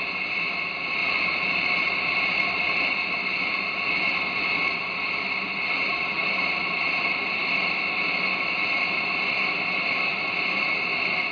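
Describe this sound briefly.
Metal lathe skimming a cast-iron brake disc. The spindle runs steadily.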